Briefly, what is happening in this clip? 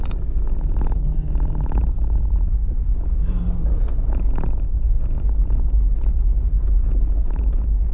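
A vehicle driving on a rough gravel road: a steady low rumble of engine and tyres, with frequent knocks and rattles from bumps.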